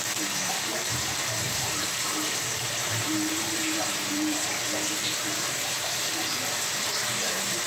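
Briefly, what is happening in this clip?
Pork steak simmering in soy sauce in an open wok: a steady sizzle.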